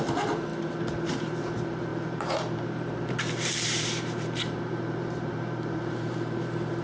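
A few chef's-knife strokes on a plastic cutting board as a red bell pepper is diced, then a short scraping sweep about three and a half seconds in as the diced pepper is pushed off the board onto a paper plate. After that only a steady hum.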